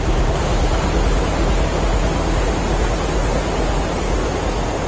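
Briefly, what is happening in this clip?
Steady loud rush of fast-flowing water, a waterfall's whitewater close to the microphone.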